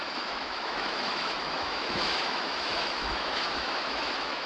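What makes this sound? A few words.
rushing water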